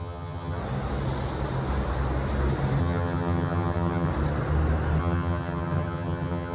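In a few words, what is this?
engine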